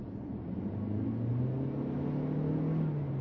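Toyota Corolla Cross hybrid's 2.0-litre four-cylinder petrol engine pulling under hard acceleration. Its hum builds from about half a second in and rises slowly in pitch, then eases off near the end.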